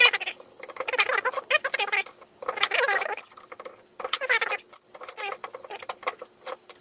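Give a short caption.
Torque wrench ratcheting and clicking on motorcycle rear sprocket bolts as each bolt is checked at the set torque.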